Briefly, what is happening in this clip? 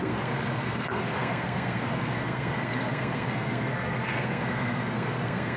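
Butcher's knife knocking against bone and the cutting counter while boning out a backbone with ribs: a few separate sharp knocks, spread out, over a steady low hum.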